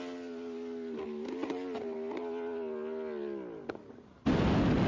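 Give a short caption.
A motorcycle engine accelerates past the roadside.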